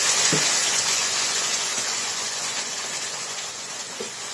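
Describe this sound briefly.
Wet ground masala paste frying in hot oil with cumin seeds in a nonstick pan: loud sizzling and spluttering that starts at once and slowly dies down as the paste's water cooks off.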